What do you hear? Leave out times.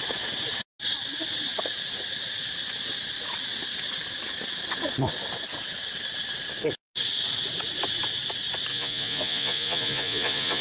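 Steady high-pitched chorus of insects trilling.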